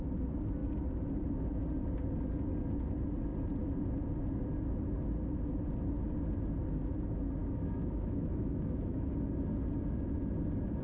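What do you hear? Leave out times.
Cabin noise of an Airbus A321 airliner landing, heard from a window seat by the wing.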